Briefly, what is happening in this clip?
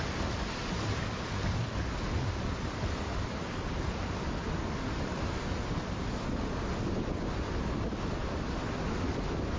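River whitewater rushing around an oar raft running a rapid.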